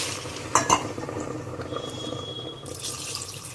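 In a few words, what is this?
pouring water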